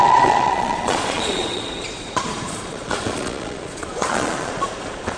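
Badminton rackets striking a shuttlecock in a doubles rally: about five sharp, short hits roughly a second apart. A held call fades out about a second in.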